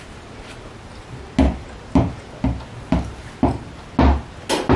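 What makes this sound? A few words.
scissors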